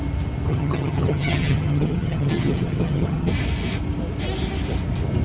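Kobe Port Liner rubber-tyred automated people mover running along its elevated guideway, heard from inside the car: a steady low rumble with a faint constant hum. Four short hissing bursts come between about one and a half and four and a half seconds in.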